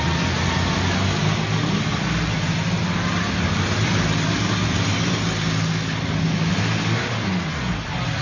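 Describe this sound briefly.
Demolition derby cars' engines revving hard, the pitch rising and falling again and again as they drive and hit each other, several engines overlapping.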